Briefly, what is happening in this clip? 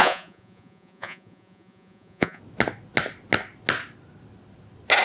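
Hard plastic toy cookware pieces clacking against each other and being set down.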